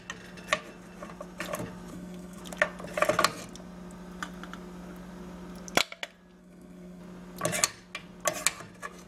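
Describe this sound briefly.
A metal ladle scraping and clinking against the inside of a metal pressure-cooker pot as paya soup is stirred and ladled out, in irregular clinks and scrapes over a steady low hum.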